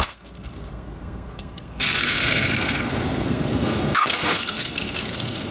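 One sharp crack of LEGO bricks breaking under a stomping sneaker on concrete, just after the start. From about two seconds in comes a steady outdoor hiss, with a single light tap a little after four seconds.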